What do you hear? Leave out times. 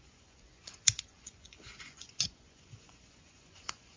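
Black plastic case of a TDK clip-on ferrite core being snapped shut on its hinge and handled: a few sharp plastic clicks.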